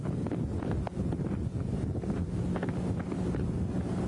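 Wind buffeting an outdoor microphone: a steady low rumble, with a faint steady hum joining about halfway through.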